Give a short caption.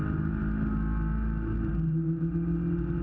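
Hyundai Veloster race car's 1.6-litre four-cylinder engine heard from inside the cabin, running hard under race load. Its pitch drops and climbs again several times with the gear changes and braking through corners, over a steady rumble of road and wind noise.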